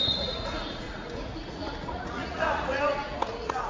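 Referee's whistle, one short blast just after the start, stopping the wrestling on the mat so the wrestlers come back up to their feet. Voices echo in a large hall, and two sharp knocks follow near the end.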